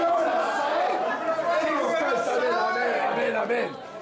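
Several voices shouting and talking over one another at once, a jumbled hubbub in which no clear words stand out.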